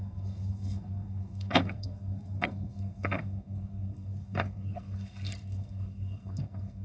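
A wet nylon cast net being handled on a wooden boat's planks: a few short, sharp watery clicks and splashes, the loudest about one and a half seconds in, over a steady low hum.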